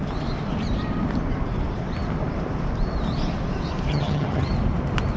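Small birds chirping, a string of short arching high calls over a steady low rumble, with one sharp click about four and a half seconds in.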